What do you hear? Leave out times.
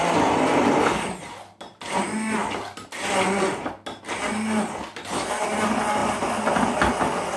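Handheld stick blender blitzing chopped pepper, tomatoes and chilli in a jug, run in long bursts with brief pauses.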